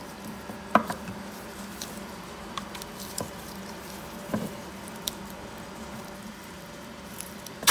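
Sharp metal clicks and taps of a ring-pull lid being pried up and peeled off a can of sweetened condensed milk, handled with rubber gloves. There are about six clicks, the loudest about half a second in and two close together near the end, over a steady low hum.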